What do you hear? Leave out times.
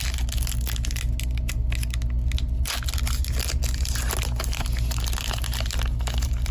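Foil trading-card pack wrapper crinkling and tearing as it is opened by hand: a dense run of crackles.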